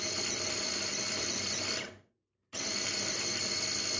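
Arçelik hand blender motor driving its chopper-bowl blade through frozen fruit, milk and ice cream, running with a steady high whine. It is switched off about two seconds in and winds down, then starts again at full speed about half a second later.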